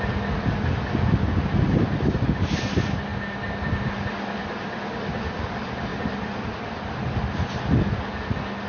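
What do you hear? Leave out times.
Marker pen writing on a whiteboard, with soft irregular taps and strokes and a few short high squeaks, over a steady hum.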